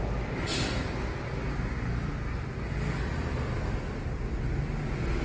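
Steady low rumble of outdoor background noise, with a short hiss about half a second in.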